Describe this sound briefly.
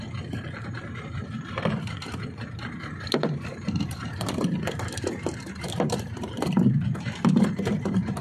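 Irregular rumble of wind and choppy water around a small open fishing boat, with a few sharp knocks.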